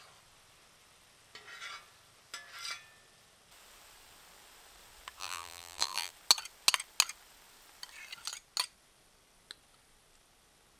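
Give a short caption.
Sliced porcini mushrooms and onion sizzling faintly on a steel disc pan over a wood fire, with short bursts of stirring and scraping.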